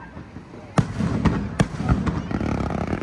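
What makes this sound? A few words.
fireworks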